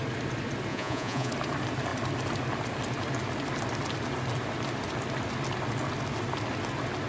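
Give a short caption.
A pot of humba, braised pork leg in dark soy braising sauce, simmering on a stovetop: a steady bubbling with many small pops over a low steady hum.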